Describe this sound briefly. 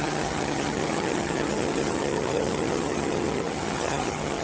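Go-kart engine heard onboard at racing speed, its pitch rising and falling again and again as the throttle opens and closes through the corners, over a steady hiss of wind and road noise.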